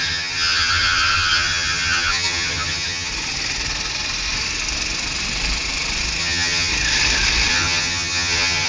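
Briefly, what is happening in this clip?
Go-kart engine running under racing throttle, heard from a camera mounted on the kart, its note swelling and easing through the corners, with heavy wind rumble on the microphone.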